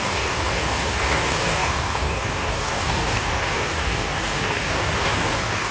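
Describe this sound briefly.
Small waves washing and lapping over the shallows at the water's edge, a steady rushing wash of surf.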